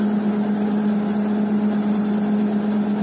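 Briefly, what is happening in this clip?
Truck-mounted borewell drilling rig running: a steady, loud engine drone over the rush of compressed air blowing cuttings up out of the bore.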